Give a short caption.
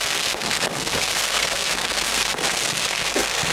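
Consumer fireworks being fired: a dense, continuous hiss and crackle with about six sharp bangs scattered through it as the shots go up and burst.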